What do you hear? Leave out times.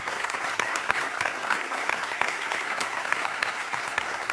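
A small audience applauding, many hands clapping steadily.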